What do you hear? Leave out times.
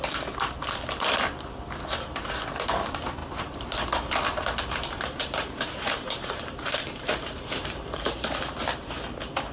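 Scissors snipping and working through a crinkly plastic candy-kit bag, with the bag rustling as it is turned in the hands: a run of small irregular clicks and crinkles.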